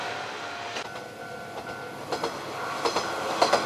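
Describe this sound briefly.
Kanto Railway Joso Line diesel railcar running along the track, its wheels clicking over the rail joints.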